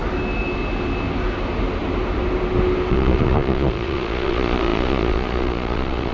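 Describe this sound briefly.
Steady hum and rumble inside a Medha-built EMU local train coach, with a constant tone from the train's electrical equipment.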